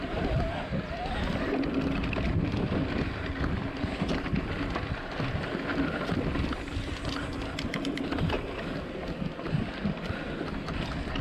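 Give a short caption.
Mountain bike riding over a dirt singletrack: a continuous rumble of tyres on packed dirt with frequent short rattles and knocks as the bike goes over bumps, and wind on the microphone.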